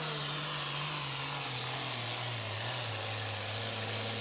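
Super farm class diesel pulling tractor running flat out under heavy load as it drags the pulling sled. The engine note holds steady, then sags lower partway through as the engine is pulled down by the sled.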